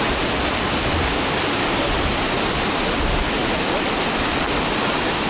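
Steady rush of river water flowing over shallow rapids.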